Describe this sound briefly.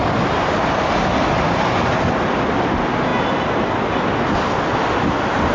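Steady city road-traffic noise, with passing cars swelling it now and then. The background changes abruptly a few times.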